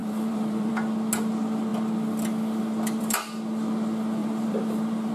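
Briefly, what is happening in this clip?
MIG welder laying plug welds through the holes of a sheet-metal inner rocker panel.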